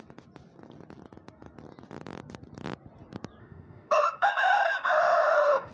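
Rooster crowing once, loud, for a little under two seconds near the end, with a short break partway through. Faint clicks come before it.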